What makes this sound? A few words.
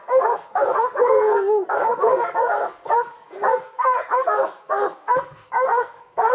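dog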